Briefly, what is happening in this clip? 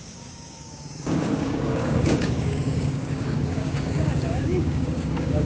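A vehicle engine idling steadily close by, with people talking over it.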